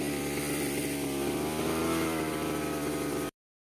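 Petrol brush cutter (grass cutter) engine running steadily at speed, its pitch wavering a little; the sound stops abruptly near the end.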